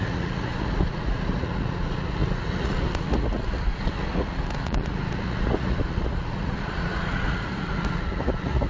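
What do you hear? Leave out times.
Motorcycle riding through city traffic: its engine running under a steady heavy low rumble.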